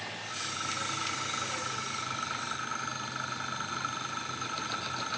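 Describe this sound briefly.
A heavy lathe turning a large steel rotor shaft: a steady low machine hum with a high, steady whine from the cut.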